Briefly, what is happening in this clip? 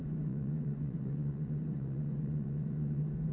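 Cabin noise inside a Boeing 737-700 taxiing on its CFM56 engines: a steady drone and rumble with a strong, constant low hum.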